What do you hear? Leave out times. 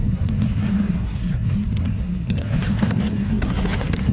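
Heavy wind buffeting on the microphone of a mountain bike descending a granite rock-slab trail, with many sharp clicks and knocks from the tyres and bike over the rock.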